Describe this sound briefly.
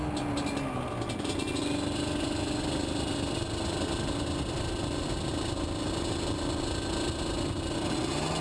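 Yamaha Banshee's twin-cylinder two-stroke engine running under way on a Trinity 2-1 single-carburettor setup that is being tuned.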